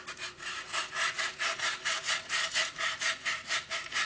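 Sandpaper rubbed by hand in quick, even back-and-forth strokes, about five a second, over a rusty metal seal seat where the brake booster's rubber seal fits, taking off the surface rust.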